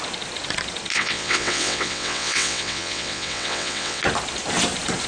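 Scattered faint scuffs and knocks of shoes being pulled on and footsteps on a bare floor, with one sharper click about two and a half seconds in and a duller thump near four seconds.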